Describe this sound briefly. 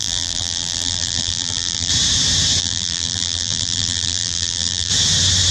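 A steady, high-pitched hiss.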